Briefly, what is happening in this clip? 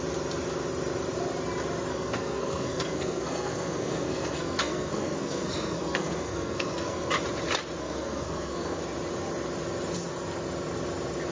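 Steady hum of workshop machinery, with occasional light clicks and clanks of metal being handled.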